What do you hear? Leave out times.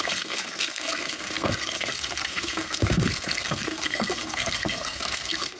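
Water trickling and pouring steadily, with a few sharp knocks.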